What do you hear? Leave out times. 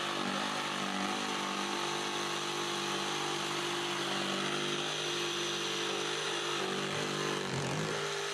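DeWalt DCS335 cordless barrel-grip jigsaw with a Diablo fast-cutting wood blade, running steadily while it is forced through 1¼-inch-thick maple. Its pitch dips briefly several times as the blade loads up in the cut.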